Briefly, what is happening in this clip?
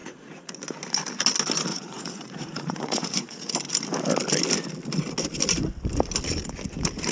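Steel 330 body-grip (Conibear-type) beaver trap being handled and set: its springs, jaws and chain clink and rattle in a steady run of small metallic clicks, with gloved hands rubbing and bumping against it.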